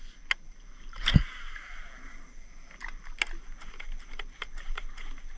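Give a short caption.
Water lapping and splashing against a plastic kayak hull as it glides, with scattered small clicks and ticks.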